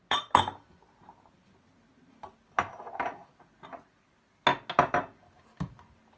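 Glassware and a plastic strainer knocking and clinking as they are moved about and set down on a stone countertop, while a cloth-lined strainer is set up over a glass bowl: a series of sharp knocks in small clusters.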